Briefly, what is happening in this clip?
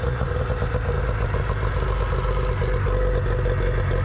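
Nissan 18 hp two-stroke outboard motor running steadily on its cleaned carburetor.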